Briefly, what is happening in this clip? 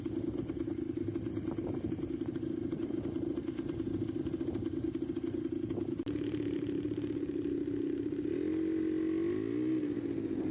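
Quad bike (ATV) engine running steadily.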